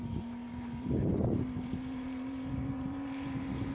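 Saito FG-84 three-cylinder four-stroke radial engine of a scale model airplane in flight, running at a steady cruise with its pitch creeping slightly upward. A brief louder rush about a second in.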